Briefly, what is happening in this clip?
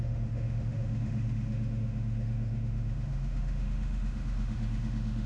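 1989 Ford Mustang's 5.0 L (302) small-block V8, with a Trick Flow Track Max cam, long-tube headers and true dual exhaust through Flowmaster mufflers, idling steadily.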